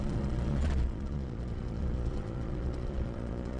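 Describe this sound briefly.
A 1992 Geo Metro XFi's 1.0-litre three-cylinder engine on a full-throttle acceleration run from a standstill, heard from inside the cabin. The revs climb in each gear with three upshifts.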